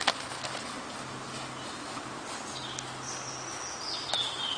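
Outdoor ambience with a couple of sharp smacks of boxing gloves just after the start. About three seconds in comes a thin high whistle that steps down in pitch.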